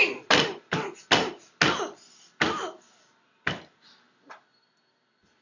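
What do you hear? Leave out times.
Hands slapping and banging on a kitchen counter.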